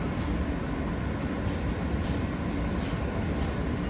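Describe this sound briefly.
New York City Subway J train running along elevated track, heard from inside the car: a steady rumble of wheels and running gear with scattered sharp clicks.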